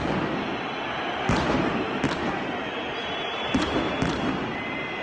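Five sharp pyrotechnic bangs from firecrackers set off by fans, at irregular intervals. They sound over the steady noise of a large stadium crowd.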